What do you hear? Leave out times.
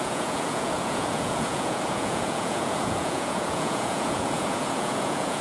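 A river running fast over rapids, a steady, full rushing of whitewater.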